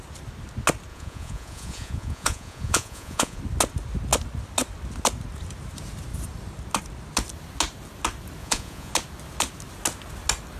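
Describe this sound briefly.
Wood being chopped with an axe.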